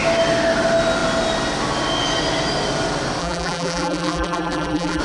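Keikyu electric train pulling in and braking, its motor whine falling in pitch over the first second or so over the rumble of the cars. About four seconds in, a low steady hum sets in as the train slows to a stop.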